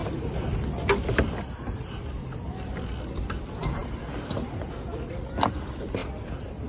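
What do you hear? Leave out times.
A steady, high-pitched chorus of insects in the forest, with scattered clicks and knocks from a stroller's wheels rolling over the wooden slats of a suspension walkway.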